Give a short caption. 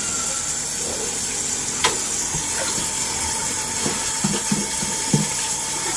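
Horse drinking from a bucket with its muzzle in the water: irregular soft slurps and gulps, with a few sharp clicks.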